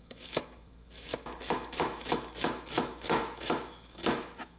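Chef's knife chopping a shallot on a cutting board: a few light cuts, then a steady run of about eight sharp knocks on the board, roughly three a second, which stops a little after four seconds in.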